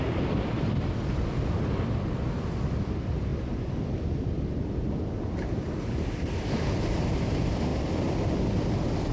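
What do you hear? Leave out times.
Ocean surf washing onto a beach.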